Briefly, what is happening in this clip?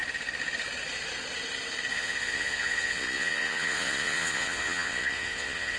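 Underwater ambience recorded on a dive: a steady high whine over an even hiss.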